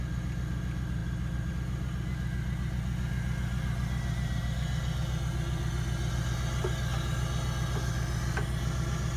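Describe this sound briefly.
1994 Camaro Z28's LT1 5.7-litre V8 idling steadily.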